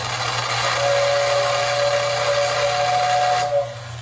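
Lionel 2689W whistle tender blowing its classic rattling whistle: a breathy, airy tone with two pitches sounding together, over a steady low hum. The whistle lasts about three seconds and stops near the end.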